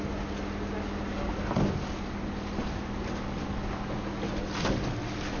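A sailing cargo ship's engine drones steadily under way, heard from the deck over the wash of the sea. There are two brief swooshes, about two and five seconds in.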